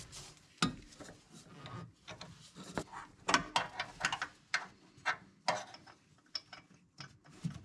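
Socket ratchet wrench being worked in an engine bay: an irregular run of sharp metallic clicks and knocks.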